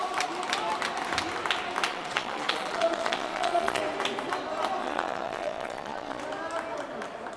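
Spectators' voices in a sports hall mixed with repeated sharp hand claps, several a second, which stop near the end.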